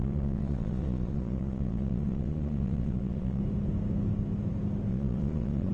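Steady drone of a skydiving jump plane's engine and propeller in flight, heard from inside the cabin as a loud, even hum.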